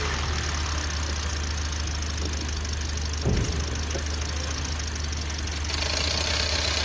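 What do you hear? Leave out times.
Toyota Yaris engine revved in four short blips, its pitch rising and falling each time, carrying the noise of a failing drive belt tensioner.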